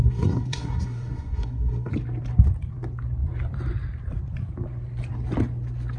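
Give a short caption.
Crunching in packed snow as feet and paws move about.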